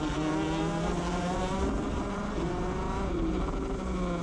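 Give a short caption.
Two-stroke shifter kart engine at racing speed, its pitch climbing and dipping again and again as the kart brakes and accelerates through the corners, with wind rush on the microphone.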